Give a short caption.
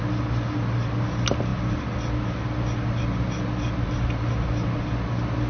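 Snap-off utility knife blade trimming nylon paracord fibres: faint, scattered snips and scratches.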